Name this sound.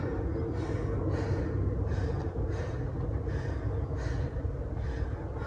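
breathing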